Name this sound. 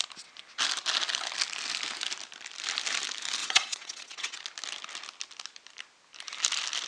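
plastic bag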